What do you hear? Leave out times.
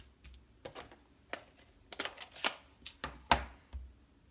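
A clear acrylic stamp block tapping on an ink pad, with the plastic ink-pad case being handled: a string of irregular light clicks and taps.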